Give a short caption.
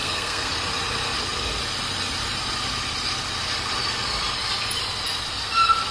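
Royal Enfield Interceptor 650's parallel-twin engine running at low speed in town traffic, under a steady rush of road and wind noise on the microphone.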